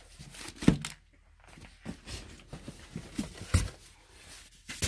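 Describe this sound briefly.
Cardboard boxes and packaging being handled and rummaged through: rustling and scraping cardboard, with scattered knocks and thumps.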